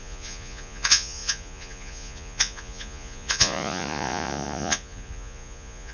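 Plastic paint bottles and cups being handled on a work table: a scattering of sharp clicks and knocks, with a rough scraping noise lasting over a second near the middle.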